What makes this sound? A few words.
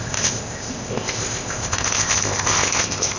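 plastic wrap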